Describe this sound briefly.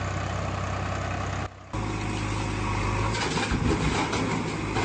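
Diesel engine sound running steadily, the kind laid over toy tractor play.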